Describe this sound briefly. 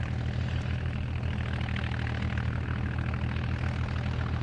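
David Brown 885 tractor's diesel engine working at a constant speed as it drives a Howard Rotavator through maize stalks, a steady low drone.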